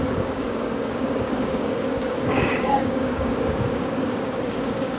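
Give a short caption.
Honey bees from an opened feral colony buzzing in a steady hum around the hive cut-out.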